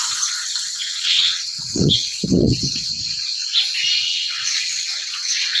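Cut wooden slats knocking and clattering as they are handled and set down, with two dull thuds a little over one and a half and two and a half seconds in, over a steady high background hiss.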